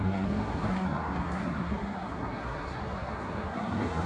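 Engine of a motor vehicle running out of sight, with a steady low drone over road noise; the drone rises a little in pitch near the end.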